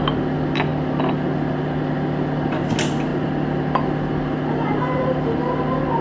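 A small ceramic pot handled on a kitchen counter: a few light clicks and taps, with a short scratchy scrape a little over two and a half seconds in, over a steady low hum.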